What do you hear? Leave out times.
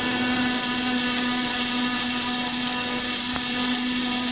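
Robotic MIG welding arc burning continuously, a steady pitched buzz over a hiss.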